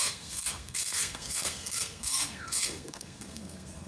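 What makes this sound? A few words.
knife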